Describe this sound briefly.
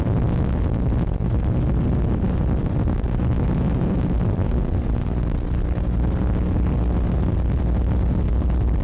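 FPV racing quadcopter's motors and propellers, heard loud and distorted through an onboard microphone, with the pitch rising and falling as the throttle changes in flight.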